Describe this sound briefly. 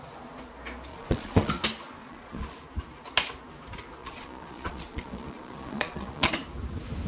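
Sharp plastic clicks and knocks as a double wall socket faceplate is worked with a screwdriver and pressed onto its back box.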